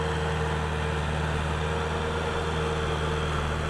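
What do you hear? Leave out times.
Diesel farm tractor engine running while it pushes soil with a front blade.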